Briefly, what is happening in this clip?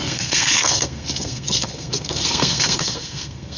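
A sheet of paper rustling and crinkling in hands in short, repeated bursts, with a few sharp clicks, as it is folded into a paper airplane, its top corners being folded down for the nose.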